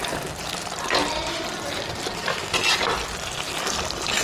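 A steel spoon stirring fried sardines through a thick, sizzling onion masala in a clay pot. A few sharp clicks of the spoon against the pot break the steady sizzle.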